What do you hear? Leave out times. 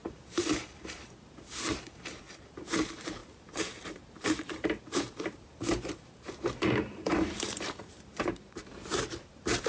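Slime mixed with small foam beads being squeezed and pressed by hand: quick, irregular crackles and pops.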